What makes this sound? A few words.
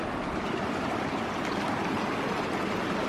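river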